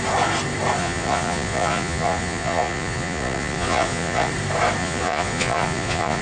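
Wooden spatula stirring semolina into boiling water in a pan for upma. It makes soft, even swishing strokes about two to three a second over a faint hiss of the simmering water.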